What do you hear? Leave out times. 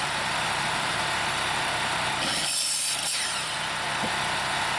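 Electric miter saw cutting small branches into firewood lengths.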